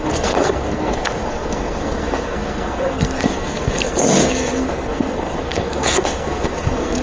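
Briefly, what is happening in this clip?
Close-miked eating: chewing and wet mouth sounds as a woman eats rice by hand, with fingers mixing and scraping food across a steel plate. Small clicks and smacks throughout, and one sharper, louder sound late on.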